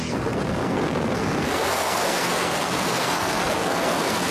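Jump plane's engine droning in the cabin, overlaid by loud wind rushing through the open jump door, which swells about half a second in as the tandem pair moves into the doorway. The sound cuts off suddenly at the end.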